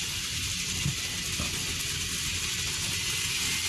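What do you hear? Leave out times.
N scale Amtrak model trains running close by: a steady hissing rattle of small metal wheels on the rails, with a faint motor whine.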